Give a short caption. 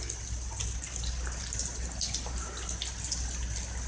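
Rain dripping and trickling steadily, with scattered drops ticking, over a low steady hum.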